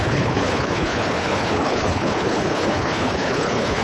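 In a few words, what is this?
ocean surf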